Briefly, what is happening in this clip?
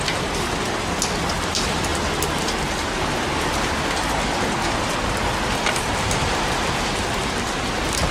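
Steady rain falling on a station platform and track, with scattered sharp drip taps.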